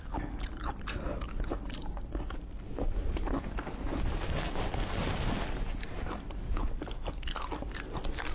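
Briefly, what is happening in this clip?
Close-miked cracking and crunching of raw tiger prawn shells as they are pulled apart and bitten, mixed with wet chewing. There are many small irregular cracks, with louder bursts of crunching now and then.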